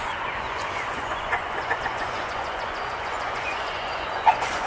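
Steady outdoor background hiss with a few faint short sounds, and one brief sharper sound about four and a half seconds in.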